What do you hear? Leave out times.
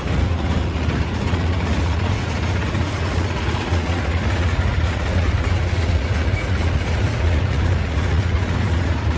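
Massey Ferguson 245 DI tractor's diesel engine running at low speed while the tractor is driven slowly, a steady low hum, with a few short clicks along the way.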